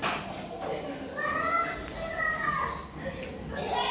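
Indistinct voices, children's among them, chattering in the background, with one high-pitched voice drawn out for about a second and a half near the middle.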